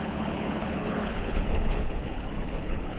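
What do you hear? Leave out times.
Engines of vintage Harris Power Horse four-wheel-drive tractors running steadily.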